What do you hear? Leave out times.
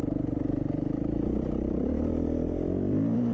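Beta 390 RR-S single-cylinder four-stroke enduro engine under way, its revs rising and falling again and again as the throttle opens and closes.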